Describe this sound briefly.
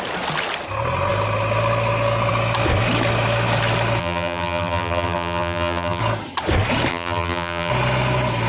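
Engine sound of a backhoe loader running steadily.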